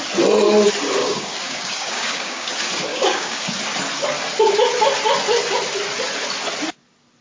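Water from a tub spout pouring into a filling bathtub, a steady rush that stops abruptly about six and a half seconds in.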